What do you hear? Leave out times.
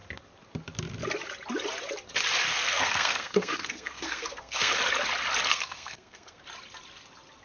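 Hands swishing lemongrass, limes, chillies and galangal in a metal pot of water.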